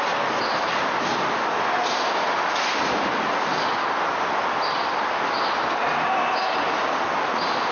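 Tennis ball struck by racket and bouncing on a clay court: two sharp knocks about one and a half and two and a half seconds in, over a steady noisy background.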